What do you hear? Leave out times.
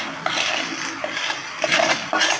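Metal spoon clinking and scraping against a kadai, in an irregular run of short clicks, as the hot tempering is scraped out into a bowl of chutney.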